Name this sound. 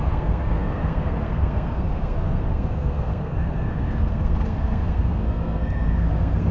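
truck engine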